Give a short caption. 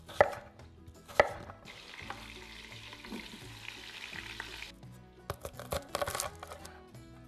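Knocks and clunks of an Instant Pot electric pressure cooker being set down and handled on a stone counter.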